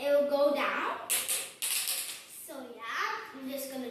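A girl speaking in short phrases that the recogniser did not catch.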